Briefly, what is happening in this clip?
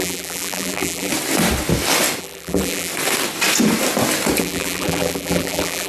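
Plastic bubble wrap crinkling and rustling as it is pulled off a cardboard box, with many irregular sharp crackles and light handling knocks of the box.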